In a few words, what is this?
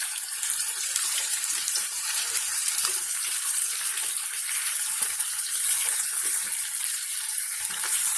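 frying fish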